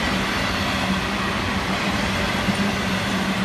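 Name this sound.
freight train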